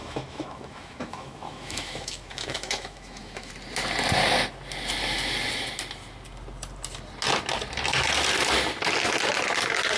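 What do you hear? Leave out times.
Board game components in plastic packaging being opened by hand: a few sharp clicks and taps.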